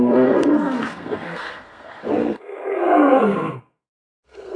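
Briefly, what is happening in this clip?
Hippopotamus calling.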